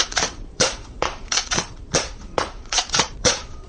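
ZWQ S200 Fire Rat spring-powered foam-ball blaster firing a rapid string of shots: about a dozen sharp snapping cracks, roughly three a second, irregularly spaced.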